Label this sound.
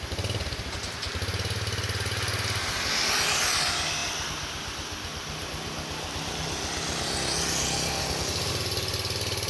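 street traffic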